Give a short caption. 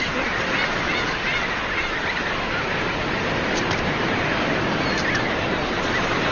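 Steady outdoor background noise, an even hiss.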